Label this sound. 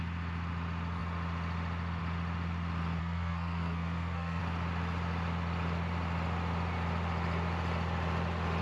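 tractor engine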